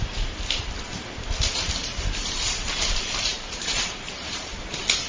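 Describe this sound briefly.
Plastic courier mailer crinkling and rustling as it is cut open with scissors and a boxed item is slid out, with light handling bumps.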